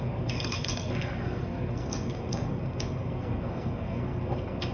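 Cooked crab legs and shrimp shells being cracked and peeled by hand: scattered short crackles and snaps over a steady low hum.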